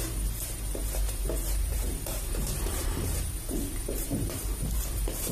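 Badger shaving brush swirling shaving-cream lather over the chin and neck: a faint, soft scratchy brushing with small irregular ticks and wet squishes.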